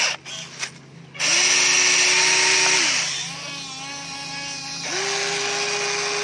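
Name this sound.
toy excavator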